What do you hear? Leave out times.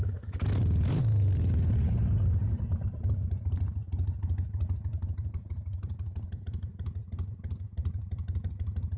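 Harley-Davidson Sportster 1200 Seventy-Two's air-cooled V-twin, fitted with Screamin' Eagle exhausts and air filter, idling.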